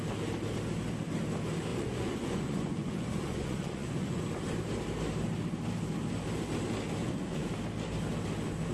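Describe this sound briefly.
Steady low drone of a vessel's engines under way, with water rushing along the hull and wind buffeting the microphone.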